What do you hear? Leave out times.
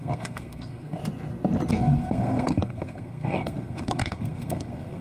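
Handling noises as a large 3D-printed plastic hopper is taken off the printer's glass bed: scattered clicks and knocks.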